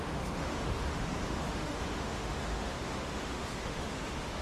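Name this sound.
stream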